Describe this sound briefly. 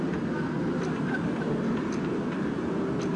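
Loud, steady background din of a restaurant dining room, with a few faint light clicks.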